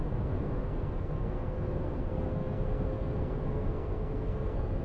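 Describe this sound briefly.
Cabin noise of a Jaguar F-Type R's supercharged V8 at very high Autobahn speed, a steady loud rush of wind and tyre roar with the engine underneath.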